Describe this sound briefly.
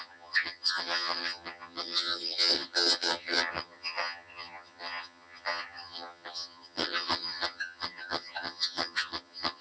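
A man eating noodles close to the microphone: steady chewing and mouth noises.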